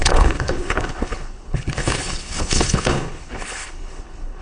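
Cardboard box and packaging being handled: flaps and inner wrapping rustling and crinkling, with light knocks near the start and a longer rustle about two seconds in.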